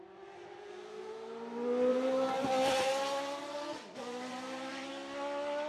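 Leyton House March Formula One car's naturally aspirated 3.5-litre Judd V8 accelerating hard past the microphone, its note climbing steadily and loudest as it goes by, two to three seconds in. About four seconds in, an upshift drops the pitch, and the note climbs again as the car pulls away, with another upshift right at the end.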